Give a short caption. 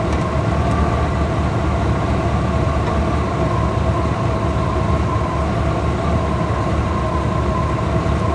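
An engine idling steadily, with an even low pulse and a steady hum, not the van's own engine, which is not yet running.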